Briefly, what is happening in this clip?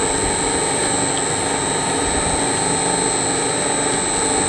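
Electric paper shredder running steadily in reverse, its cutters turning to work loose sticky Stretch Armstrong goo softened with hot soapy water; the motor gives a steady high-pitched whine.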